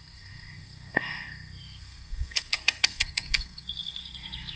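Field crickets chirring steadily as one thin high tone. About halfway through, a quick run of seven loud, sharp clacks, roughly six a second, is followed by a brief falling twitter.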